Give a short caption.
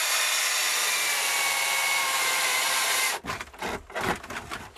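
A saw cutting through wood in long, steady stretches of sawing, with knocking and rubbing of wood before the cutting starts.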